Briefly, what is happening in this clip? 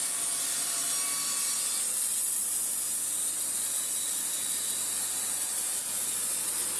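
Wood-Mizer LT70 electric band sawmill cutting a board from a log, the band blade running steadily through the wood. Underneath is the steady hum of the diesel generator that powers the mill.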